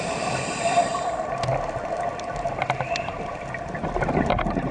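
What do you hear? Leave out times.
A scuba diver breathing through a regulator underwater: a hiss on each inhalation.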